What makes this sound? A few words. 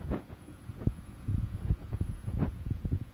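television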